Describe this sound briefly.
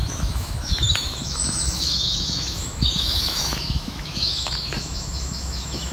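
Small songbirds singing in woodland.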